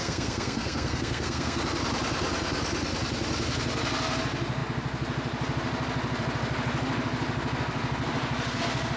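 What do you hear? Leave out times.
Homemade engine-driven circular saw ripping a log lengthwise: the motor runs steadily, and the blade's cutting hiss comes and goes in several spells as the log is pushed through.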